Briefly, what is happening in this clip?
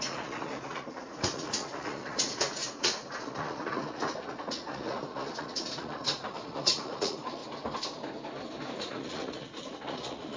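Automatic mahjong table shuffling tiles inside, a steady rattling clatter. Over it, plastic mahjong tiles click sharply as the walls are pushed forward and the hands are drawn.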